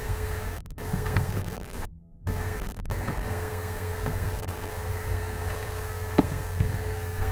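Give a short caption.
Steady low hum with a constant higher whine over it, and faint keyboard clicks as text is typed.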